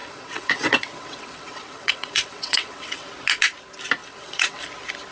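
Scattered sharp clicks and taps of small plastic and metal parts as the black plastic clockwork gearbox of a 1991 TOMY toy boat is handled and its pieces are lined up to fit together. About eight clicks, the loudest pair close together a little past the middle.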